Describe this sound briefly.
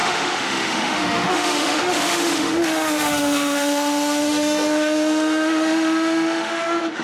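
Race cars at full throttle on a hillclimb, engines revving hard and shifting up and down through the gears. There are three passes.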